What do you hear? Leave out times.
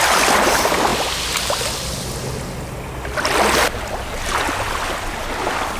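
Small waves washing up onto a sandy shore and drawing back.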